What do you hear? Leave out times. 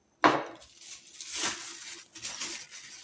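A thin plastic bag crinkling and rustling in the hands as it is lifted and handled, full of batter.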